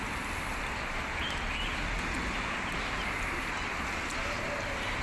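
Steady outdoor rushing noise from the shallow stream and open air, with a few faint, short bird chirps about one and a half seconds in.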